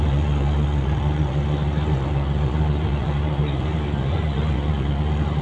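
Passenger train running along elevated track, heard from inside the coach: a steady low drone over even wheel-and-rail noise, with no gaps or clicks.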